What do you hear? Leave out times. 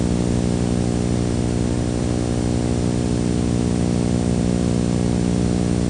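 Steady low electrical hum with a layer of hiss, unchanging throughout, with no other sound on it.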